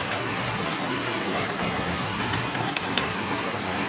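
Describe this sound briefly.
Steady rush of fast-flowing river water, an even, unbroken noise.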